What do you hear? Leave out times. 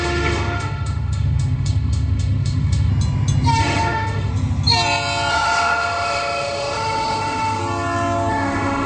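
A CN diesel locomotive's air horn sounds the grade-crossing signal.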